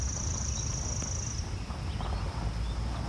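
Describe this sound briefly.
Outdoor ambience with a low wind rumble on the microphone.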